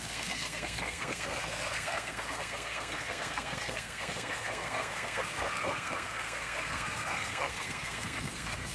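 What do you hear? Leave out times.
A hot-water pressure-washer jet spraying a truck's wheel rim and tyre: a steady hiss of the high-pressure stream with spattering water.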